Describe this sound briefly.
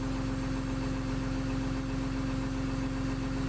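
Truck engine idling steadily.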